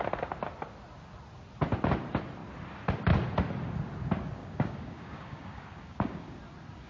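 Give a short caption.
Aerial fireworks shells bursting, heard from far off.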